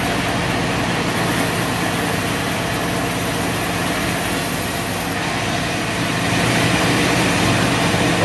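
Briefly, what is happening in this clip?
Vertical band sawmill running, its blade cutting lengthwise through a large squared timber as it is fed past.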